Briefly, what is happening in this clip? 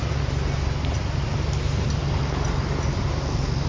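Subaru Impreza WRX STI S203's turbocharged 2.0-litre flat-four boxer engine idling.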